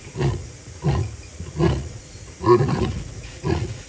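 Male lion roaring: a series of about five short roars, the gaps between them widening from about half a second to about a second.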